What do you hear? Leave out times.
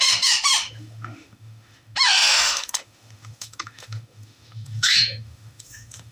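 Parrot chicks giving harsh food-begging calls: a quick run of about five chattering squawks.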